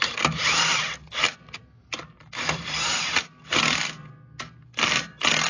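DeWalt brushless cordless driver spinning new knife bolts down snug into a Vermeer BC1500 chipper drum, in about five short runs of a second or less with pauses between.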